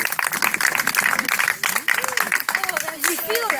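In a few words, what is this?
cannon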